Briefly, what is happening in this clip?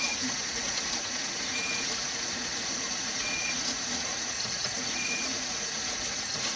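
Delta RepRap 3D printer running a print: a steady whirr of stepper motors and the hot-end cooling fan.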